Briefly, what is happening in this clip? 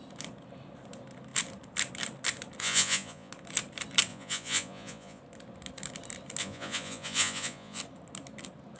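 Plastic 3x3 Rubik's cube being turned by hand.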